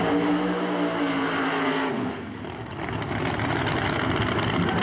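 Pro Nitrous drag car's V8 held at high revs during a burnout, the rear tyres spinning. The engine note falls slightly, dips about two seconds in, then comes back rougher and louder.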